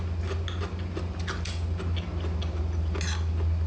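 A metal fork clicking and scraping against a ceramic plate as noodles are twirled: many small irregular ticks and a couple of longer scrapes, over a steady low hum.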